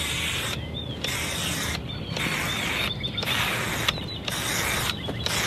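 Aerosol marking paint sprayed from an upside-down can on a wand applicator in a string of short hissing bursts, about one a second, marking a line on bare soil.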